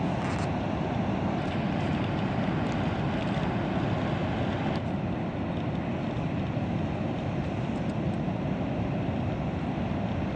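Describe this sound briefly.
Steady roar of heavy ocean surf breaking: an even rushing noise with no pauses.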